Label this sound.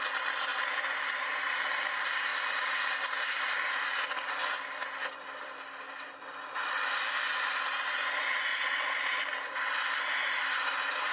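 blowtorch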